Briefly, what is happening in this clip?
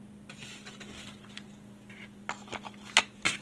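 Ruger P95 pistol parts being handled during reassembly: a faint rustle.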